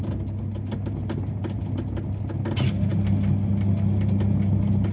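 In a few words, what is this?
washing machine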